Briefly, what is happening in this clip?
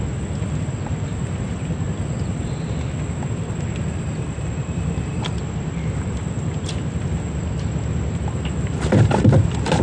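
A steady low rumble.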